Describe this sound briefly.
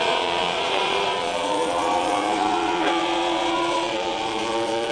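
Buzzing tone from an amplified speaker fed by a pick-up coil, carrying the induction signal of a single magnet spinning over a Bedini-style pulse motor's coil. The pitch rises slowly as the magnet picks up speed.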